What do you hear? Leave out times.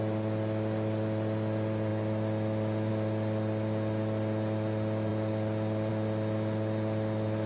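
Shadow microlight aircraft engine and propeller droning steadily at a constant cruise setting, one even low pitch throughout.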